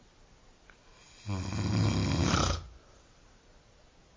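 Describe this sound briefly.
A sleeping man snoring.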